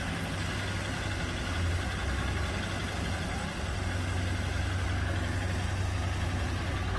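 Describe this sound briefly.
Komatsu crawler bulldozer's diesel engine running steadily while working.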